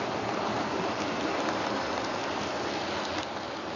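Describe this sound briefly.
Model trains running on the layout's track: a steady rumble of wheels and motors with clicking over the rail joints and a few faint high squeaks.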